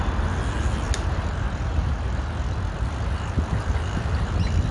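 Wind buffeting the microphone of a camera carried along on a moving bicycle, a steady rough low rumble, with one sharp click about a second in.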